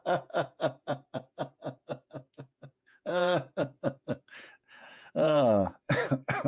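A man laughing: a long run of short, quick "ha" pulses, about four a second, that fade over some three seconds, then after a breath a few louder bursts of laughter near the end.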